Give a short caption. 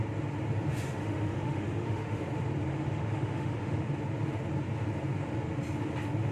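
Steady fan noise from a laminar-flow clean bench's blower, an even rushing hum that does not change. A few faint clicks of small tools come through it.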